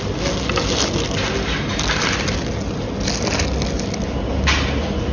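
Paper wrapper of a McDonald's burger crinkling as it is unfolded by hand, with several sharper crackles.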